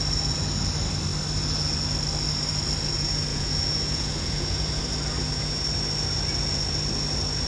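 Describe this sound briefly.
Steady mechanical hum with a constant high-pitched whine above it, unchanging throughout.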